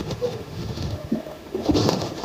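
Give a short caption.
Close-up eating sounds: chewing with wet mouth clicks and smacks while eating chicken and rice by hand.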